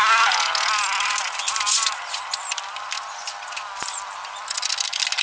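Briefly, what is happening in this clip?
Thin 0.4 mm metal sheet being cut with hand snips: a run of sharp clicks from the blades, with the sheet crinkling and rattling as it flexes. A rooster crows in the background.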